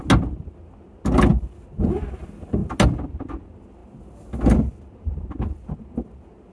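Irregular clunks and creaks, about half a dozen, from the electric-converted Lotus Europa as it creeps forward in first gear on the clutch, heard from inside the cabin.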